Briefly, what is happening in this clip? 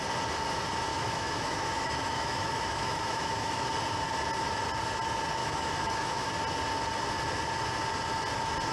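Steady machine hum with a constant high-pitched whine.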